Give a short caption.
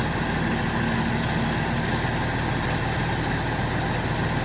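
Rice combine harvester's engine running steadily.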